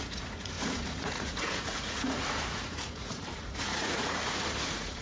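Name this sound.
tissue paper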